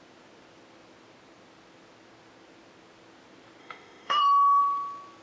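A light click, then one sharp glass clink about four seconds in, ringing on a clear tone and dying away over about a second, as glassware is knocked while molasses is measured out. Otherwise a faint steady room hum.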